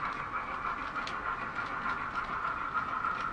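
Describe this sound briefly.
H0-scale model freight train of covered goods wagons rolling past on model track: a steady whir of the wheels, with a few faint clicks at the rail joints.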